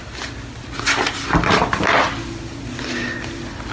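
A hardback picture book being handled as its page is turned: a few soft paper rustles and knocks, with one sharp tap about two seconds in.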